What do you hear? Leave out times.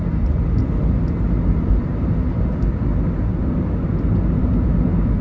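Steady low rumble of a car's engine and tyre noise on a highway, heard from inside the cabin.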